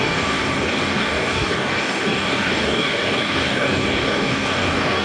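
Steady background hiss and hum, even throughout, with a faint steady tone and no distinct events.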